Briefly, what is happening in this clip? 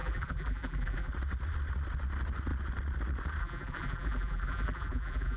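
Steady rushing noise of a cross-country ski gliding fast over a groomed snow track, heard through a camera mounted on the ski, with wind buffeting the microphone.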